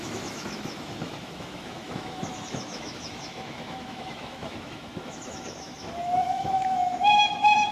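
Steam train running on the rails out of sight, its rumble fading. About five and a half seconds in, a steam whistle sounds for about two seconds, rising slightly in pitch and holding.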